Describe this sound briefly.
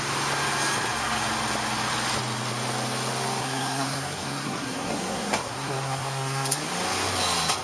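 Race car engine running hard at high revs, heard from inside its stripped cabin under a steady rush of road and wind noise. Its pitch rises and falls as the car accelerates and slows.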